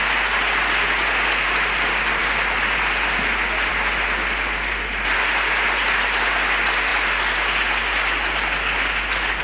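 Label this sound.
applause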